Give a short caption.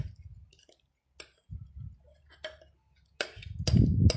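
A spoon clinking and scraping against a glass bowl as thick, oily pepper-paste sauce is scooped out into a steel bowl, with a few dull thuds as lumps of sauce drop onto the bulgur.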